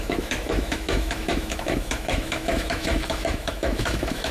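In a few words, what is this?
footsteps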